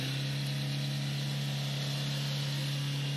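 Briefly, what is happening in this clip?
Toyota Hilux pickup engine revving hard as the truck drives through deep mud.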